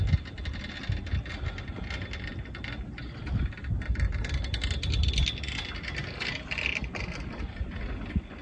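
Ride noise on an SLI double chairlift: wind buffeting the microphone with a low, gusty rumble, and scattered light clicks and rattles from the moving chair.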